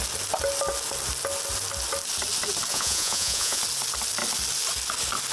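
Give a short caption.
Eggplant pieces frying in melting butter in a nonstick pan, sizzling while chopsticks stir and turn them with light taps and scrapes against the pan.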